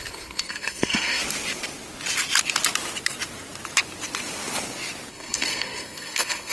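Scattered small, sharp plastic clicks and handling noise from fingers working at a toy quadcopter's plastic body and its clip-on camera module.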